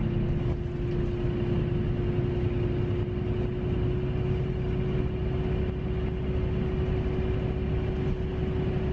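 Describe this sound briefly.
Scania coach running steadily at road speed, its engine and road noise heard from inside the cabin near the rear.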